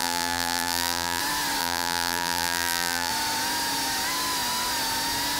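Brushless motors and propellers of an FPV racing quadcopter heard from on board: a loud, steady, high-pitched whine over a hiss of wind and prop wash, the pitch dipping briefly about four seconds in.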